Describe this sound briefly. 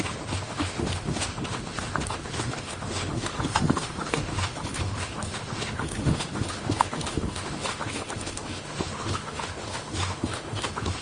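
Pack burro's hooves on a dirt and gravel road at a walk, a quick, irregular run of clip-clop steps heard close up from a camera on its pack saddle.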